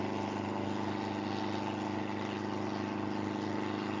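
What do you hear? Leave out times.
Small helicopter running steadily near the ground, its engine and turning rotor making an even, unchanging drone with a rapid rotor beat underneath.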